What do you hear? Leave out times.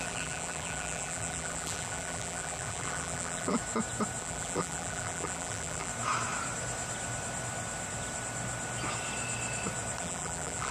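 Steady high-pitched buzzing of insects in the marsh grass.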